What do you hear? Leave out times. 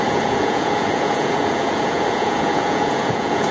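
Steady mechanical hum with a faint constant whine.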